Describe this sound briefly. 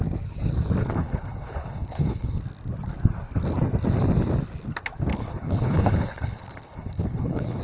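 Fishing reel ratcheting in spurts with short pauses as a fish pulls line off the spool, the sign of a fish running with the bait before the hook is set.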